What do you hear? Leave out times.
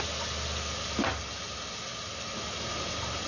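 Chopped tomato, turmeric and red chilli powder frying in hot oil in a pressure cooker, sizzling steadily over a low steady hum.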